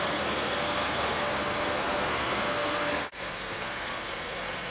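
Steady background machinery noise of a large warehouse, a constant hiss with a faint whine. About three seconds in it cuts abruptly to a slightly quieter, similar steady noise.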